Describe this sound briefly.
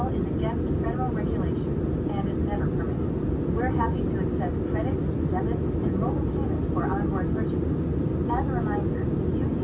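Steady cabin noise of an Airbus A319-132 climbing out, heard from a window seat by the wing: its IAE V2500 turbofans and the airflow make a dense, even low rumble. Indistinct passenger chatter runs over it.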